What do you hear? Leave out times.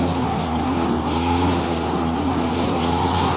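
Brush cutter engine running steadily while cutting grass, its pitch dipping and rising repeatedly as the cutting head meets the grass.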